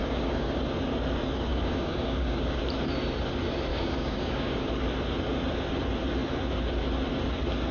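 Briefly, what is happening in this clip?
Coarse Venev diamond sharpening stone rubbed in quick back-and-forth strokes along a steel knife edge, a gritty rasping with a couple of short pauses.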